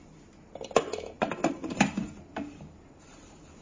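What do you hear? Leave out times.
Metal clinks and knocks of a Prestige Deluxe pressure cooker lid being set on the pot and closed.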